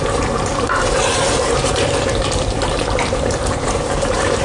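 Wooden spoon stirring thick mutton gravy in an open pressure cooker pot, with a steady sizzle as the gravy cooks down and dries. There is a light knock of the spoon about a second in.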